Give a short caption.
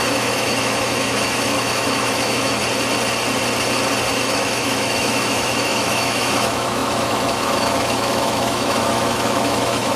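Metal lathe running with a steady motor hum while the tool turns down a section of a small steel stud.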